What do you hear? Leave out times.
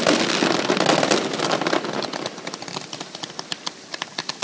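Set-piece fireworks burning with dense, rapid crackling and popping in two long stretches.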